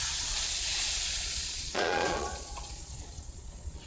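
Smoking-hot oil poured from a ladle over red chili and spices on mashed potato samosa filling, sizzling and hissing. A second, sharper burst of sizzle comes about two seconds in, then dies away.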